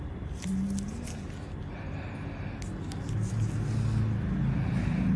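Low background rumble and hum that grows louder about three seconds in, with a few faint clicks.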